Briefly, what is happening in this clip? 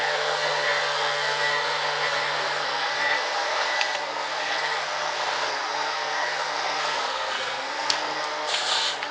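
Ponsse Ergo forest harvester's diesel engine and hydraulics running steadily as its crane swings the harvester head, the engine note dipping briefly now and then under load.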